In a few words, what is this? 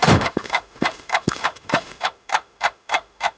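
clock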